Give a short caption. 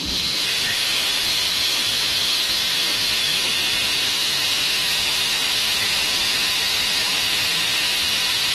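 Marinated beef tikka boti skewers sizzling loudly in hot oil on a flat griddle (tawa).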